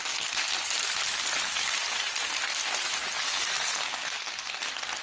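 Washed, chopped iceberg lettuce sizzling in hot olive oil in a frying pan: a steady sizzle full of small crackles as the wet leaves meet the oil.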